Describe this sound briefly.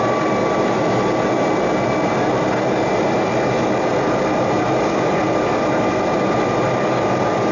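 Boeing 757 jet engine heard from inside the cabin in the climb after takeoff: a steady loud rush with a thin whine that rises slowly in pitch.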